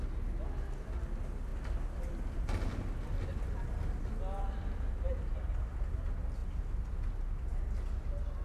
ICE station, Limburg an der Lahn, Deutschland - train arrives
station ambience, ICE high speed train arrives and stops with heavily squeaking brakes
(Sony PCM D50, DPA4060)
Limburg, Germany, 29 October, 12:15